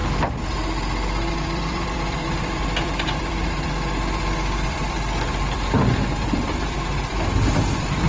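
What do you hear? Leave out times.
Side-loading garbage truck's engine running steadily while its automated lift arm grabs, raises and empties wheelie bins. About half a dozen short clunks of bins and the arm break through the engine sound.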